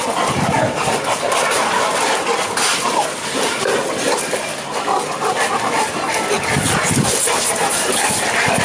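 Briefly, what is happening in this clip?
Several bullmastiffs panting and whimpering as they crowd around for treats, with frequent short sharp sounds mixed in.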